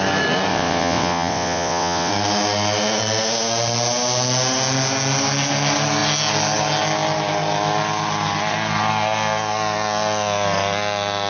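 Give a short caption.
Several vintage 6.1-cubic-inch (100 cc) two-stroke kart engines racing at once, each one's pitch rising as it accelerates and falling as it backs off, the engine notes overlapping and criss-crossing throughout.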